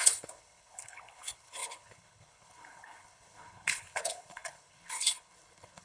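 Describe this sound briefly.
Metal ladle scraping and knocking against a thin aluminium pan while scooping soup broth, in a few short scrapes.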